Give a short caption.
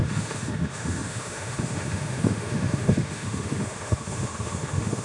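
Small tank-mounted piston air compressor driven by an electric motor, running steadily with a fast knocking beat.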